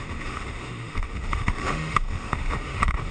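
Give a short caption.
Dirt bike engine revving up and down as it is ridden, with wind rushing over the microphone.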